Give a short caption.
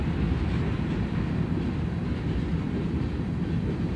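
Freight train's covered hopper cars rolling past: a steady low rumble of steel wheels on the rails.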